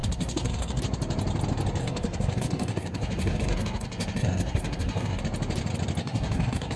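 Fishing boat's inboard engine running steadily, a rapid, even beat with a low rumble.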